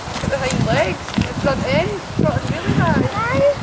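A pony trotting on a soft arena surface: its hoofbeats come as a run of dull thuds, with high gliding calls heard over them.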